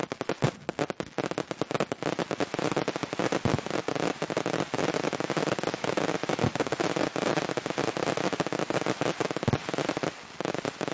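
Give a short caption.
Fireworks display: a dense, continuous barrage of shots, bursts and crackling in quick succession.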